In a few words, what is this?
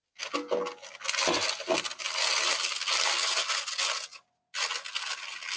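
parchment paper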